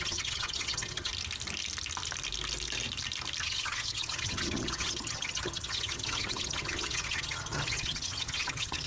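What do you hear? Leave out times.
Stuffed crab shells deep-frying in hot oil in a wok: a steady, dense sizzle and crackle of bubbling oil.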